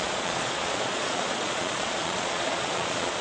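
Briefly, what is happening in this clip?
Steady, loud machine noise of a beverage can depalletizer and its conveyors running: a continuous hiss-like rush with a few faint knocks.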